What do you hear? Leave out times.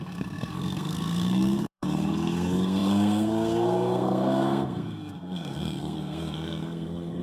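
A vehicle engine accelerating.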